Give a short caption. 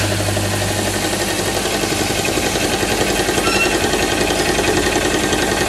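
Wilesco D45 toy steam engine running steadily, with a fast, even chuffing and rattle.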